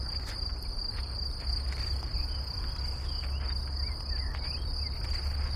walk with two long strips of thin paper ... which are softly touching peaks of high grass in late may, crickets, birds, flies, butterflies, dragonflies, wind, distant traffic noise and much more ...